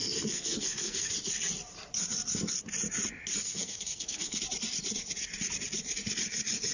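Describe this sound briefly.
Copper-wire hand brush scrubbing caked soil and rust off a revolver's metal, in quick back-and-forth strokes.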